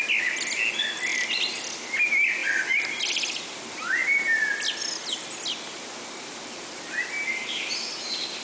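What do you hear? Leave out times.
Several songbirds singing a dawn chorus, short varied phrases overlapping one another, over a steady low background noise.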